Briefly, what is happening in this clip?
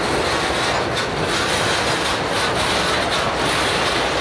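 Freight train cars rolling past close by, steel wheels clicking and clanking steadily over the rail joints.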